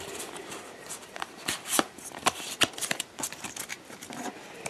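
A stack of Pokémon trading cards being handled and shuffled by hand, making quick irregular snaps and soft slides of card stock.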